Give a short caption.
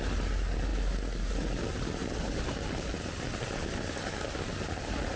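Heavy rain drumming steadily on an umbrella, with rain splashing on the street.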